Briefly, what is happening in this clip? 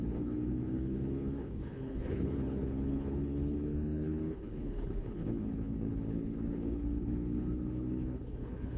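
Vespa PX150's single-cylinder two-stroke engine through an aftermarket SIP Road 2.0 exhaust, under way and pulling through its gears: the revs climb in each gear and drop at each shift, several times over. A few short high beeps come from the traffic around it.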